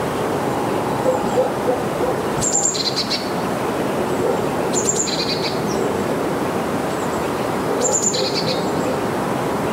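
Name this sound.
bird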